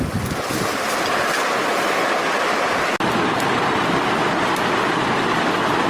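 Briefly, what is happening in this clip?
Steady rush of a rocky stream, broken by a few sharp clicks.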